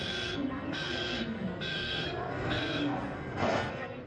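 Baggage carousel warning buzzer sounding in repeated short beeps, about one a second, as the belt starts and the luggage begins to arrive. Voices carry on underneath. The beeping stops about three seconds in, followed by a brief rushing noise.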